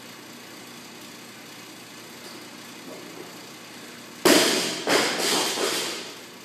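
Loaded barbell with black bumper plates dropped from overhead onto the gym's rubber floor: one loud impact about halfway through, then a second hit and a few smaller bounces and rattles dying away over about a second and a half.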